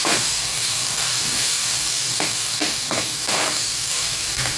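Sliced pork with onion and garlic sizzling steadily as it is sautéed in a wok, stirred with a metal spatula that knocks and scrapes against the pan about six times.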